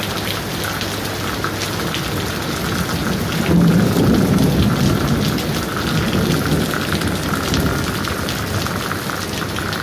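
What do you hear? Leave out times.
Heavy rain pouring steadily onto a street and porch.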